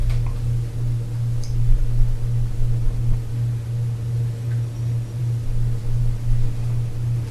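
A steady low hum with a rumble beneath it, pulsing slightly, with a few faint light clicks.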